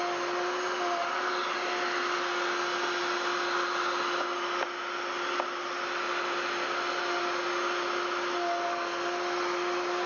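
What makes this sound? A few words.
router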